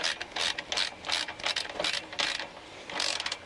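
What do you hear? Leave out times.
Ratchet spanner with a 13mm socket clicking in quick, even runs of strokes as it tightens the nut on a car exhaust clamp, with short pauses between runs.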